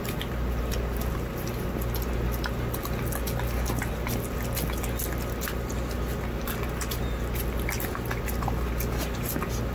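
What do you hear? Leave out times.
A greyhound eating soft canned dog food from a paper plate: scattered small wet clicks of licking and chewing. A low steady hum runs underneath.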